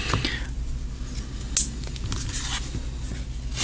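Folding pocket knife being worked against a plastic-and-card retail pack: one sharp click a little before halfway, then light scraping of the blade on the plastic as the cut begins.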